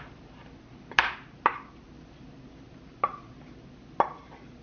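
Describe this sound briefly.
A spatula knocking and scraping against a frying pan as scrambled eggs are served out.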